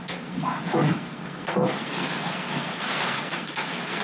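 Rummaging through a chest freezer: frozen packages knocking against each other three times, then plastic bags rustling.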